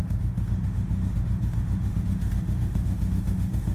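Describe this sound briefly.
A 1980 Ford Fiesta's warm engine idling steadily at about 1,000 rpm.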